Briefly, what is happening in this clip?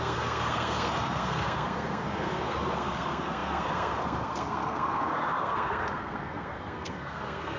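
Road traffic: cars, trucks and motorcycles driving past, a steady rumble of engines and tyres that swells and fades as vehicles go by.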